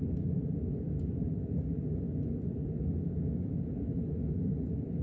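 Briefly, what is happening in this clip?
Steady low rumble inside a commuter train carriage.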